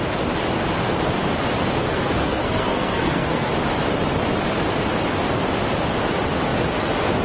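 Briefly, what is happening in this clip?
Steady loud rush of airflow and propeller noise on the onboard camera microphone of an RC fixed-wing plane in flight, with a constant thin high whine over it.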